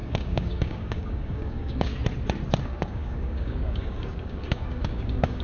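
Boxing gloves smacking into hand-held punch mitts: two quick flurries of four or five sharp slaps in the first three seconds, then a couple of single hits near the end.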